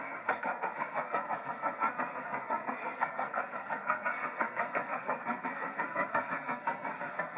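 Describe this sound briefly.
Southern Railway S15 class 4-6-0 steam locomotive No. 825 working a train, its exhaust beats coming in a steady, even rhythm.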